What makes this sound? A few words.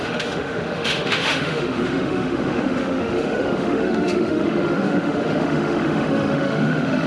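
crabs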